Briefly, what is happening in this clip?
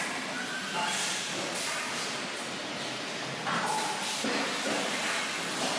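A semi-automatic PET bottle blowing machine for 20 L bottles running.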